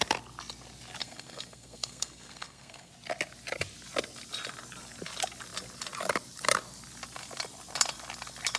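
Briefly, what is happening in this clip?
A dog eating dry kibble from a stainless steel bowl: irregular crunches of chewing mixed with clicks of kibble and teeth against the metal.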